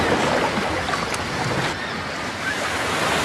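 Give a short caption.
Ocean waves and surf with wind.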